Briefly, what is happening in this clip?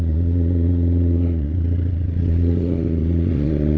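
Sport bike engine through a straight-pipe exhaust with no muffler, loud and holding a steady note for most of the time.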